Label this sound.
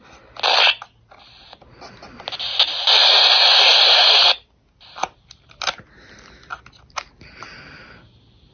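radio static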